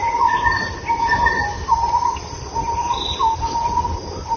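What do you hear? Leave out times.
Forest birdsong.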